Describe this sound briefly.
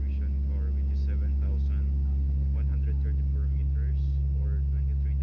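Cabin drone of a turboprop airliner in cruise: a loud, steady low hum with a few steady tones above it. Voices come faintly through the drone now and then.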